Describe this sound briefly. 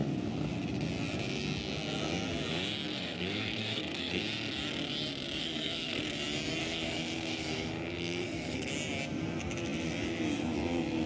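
Several motocross bikes racing on a dirt track, their engines revving up and falling back again and again as they ride the course, one over another.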